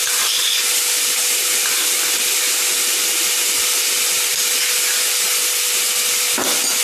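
Chopped onions sizzling steadily as they fry in oil and butter in a stainless steel pan, with two light spoon clicks near the end.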